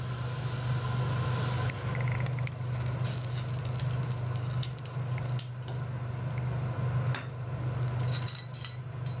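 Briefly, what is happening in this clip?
Prawns sizzling on a teppanyaki iron griddle, with metal spatulas scraping and clicking against the plate at irregular moments, over a steady low hum.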